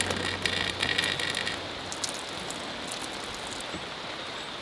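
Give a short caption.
Steady rain falling, with scattered sharp drips and light knocks now and then.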